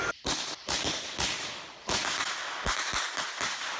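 Fireworks going off in the air: about a dozen sharp bangs and crackles at uneven intervals, the loudest a little before the end.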